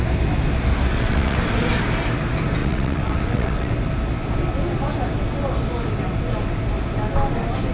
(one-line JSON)
{"title": "Linsen S. Rd., Taipei City - In the restaurant", "date": "2013-10-10 11:36:00", "description": "In the restaurant, Binaural recordings, Sony PCM D50 + Soundman OKM II", "latitude": "25.04", "longitude": "121.52", "altitude": "13", "timezone": "Asia/Taipei"}